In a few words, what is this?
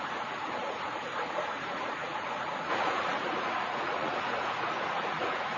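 stream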